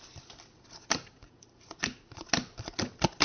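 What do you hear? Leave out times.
Trading cards being handled and flipped through by hand.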